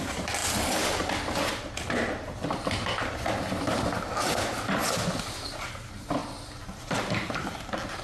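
Irregular light knocks and clatter of a plastic ride-on toy being handled and pushed about on a tile floor.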